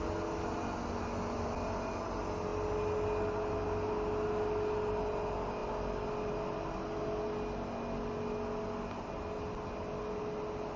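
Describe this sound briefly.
PVC profile extrusion line running: a steady machinery hum with several held tones over a continuous noise bed.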